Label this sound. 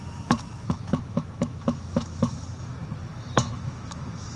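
clicks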